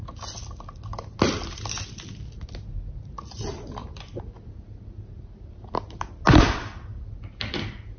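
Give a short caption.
Soft slime being squeezed, stretched and pulled apart by hand, giving irregular sticky crackling and tearing sounds, with a few louder bursts scattered through.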